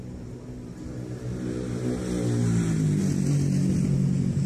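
A motor vehicle's engine approaching and growing louder, its pitch rising about two seconds in and then holding steady.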